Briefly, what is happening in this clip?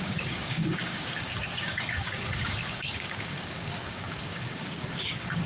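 Steady rain falling, an even hiss of water.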